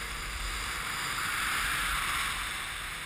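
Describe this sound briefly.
A water skier is pulled up out of the water with a loud rush of spray. The Malibu tow boat's engine climbs in pitch as it accelerates.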